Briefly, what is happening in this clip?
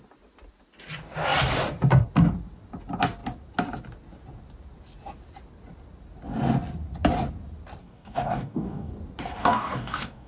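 Hands handling a plastic tablet casing: scattered clicks, taps and scrapes of plastic parts.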